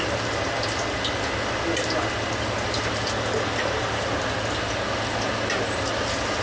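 Hushpuppy-battered chicken wings frying in hot oil in an electric deep fryer: a steady sizzle with a few small pops.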